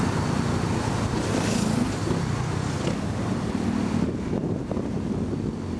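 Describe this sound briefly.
An airplane taking off.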